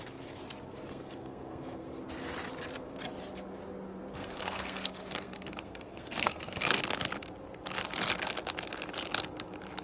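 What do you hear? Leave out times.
Paper and plastic food packaging rustling and crinkling as it is handled in and out of a cardboard Happy Meal box, with a few sharp taps.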